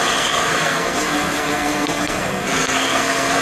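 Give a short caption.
Small engine running steadily while the vehicle is ridden.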